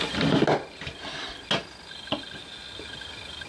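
A screwdriver and hands handling a metal avionics module and its circuit board: a few sharp clicks and taps, the loudest about half a second in.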